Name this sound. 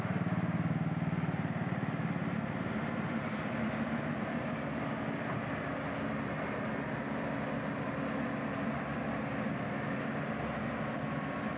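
combine harvester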